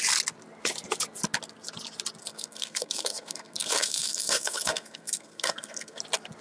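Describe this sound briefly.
Plastic shrink wrap crinkling and tearing as it is stripped off a Topps Strata trading card box, with irregular cardboard scrapes and knocks as the box is handled and tipped open.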